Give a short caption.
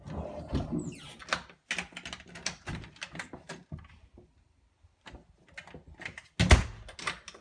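Knocking, clicking and rubbing from a phone being handled close against a door and wall.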